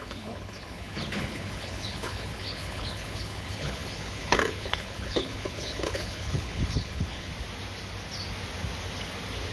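A metal spoon clinking and scraping against an aluminium cooking pot as palm sugar is scraped off into it, a handful of sharp clicks about halfway through, over a steady hiss.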